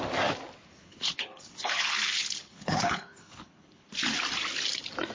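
Stale water tipped out of a stainless steel dog water bowl, splashing onto tarmac in several separate pours. There is a sharp metallic knock from the bowl a little under three seconds in.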